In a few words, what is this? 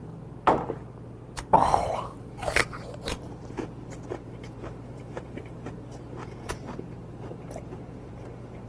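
chewing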